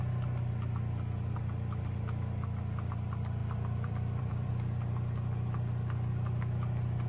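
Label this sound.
vehicle engine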